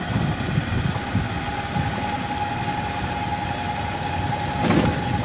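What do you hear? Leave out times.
A small vehicle's engine running steadily while travelling.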